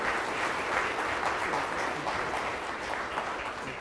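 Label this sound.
applause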